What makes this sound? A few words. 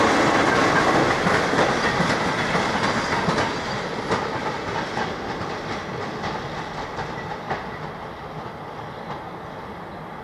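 train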